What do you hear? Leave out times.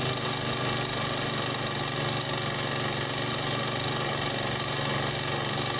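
Honda four-wheeler (ATV) engine running steadily under way.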